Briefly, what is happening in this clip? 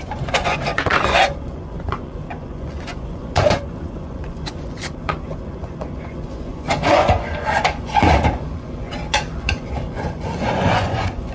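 Hand disassembly of a 1970s Tonka pressed-steel toy dump truck: irregular scraping, rubbing and clicking of metal parts as the wheels and chassis are worked off with a small tool, with several sharp knocks of parts set down on a wooden workbench.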